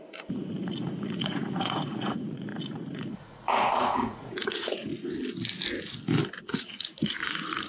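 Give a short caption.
A whisk stirring thin mochi batter in a plastic bowl, with small clicks.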